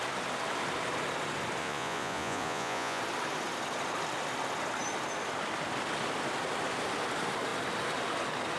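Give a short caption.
Steady outdoor wash of wind and water at a shoreline, with a faint steady hum underneath.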